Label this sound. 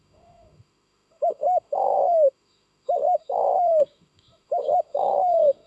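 dove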